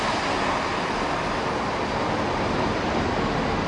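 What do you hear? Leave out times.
Passenger train running past close beside the platform: a steady rush of wheel and engine noise.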